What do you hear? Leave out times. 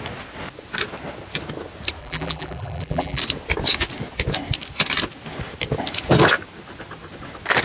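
Small metal engine parts being handled and set down on a workbench: scattered clicks, clinks and knocks.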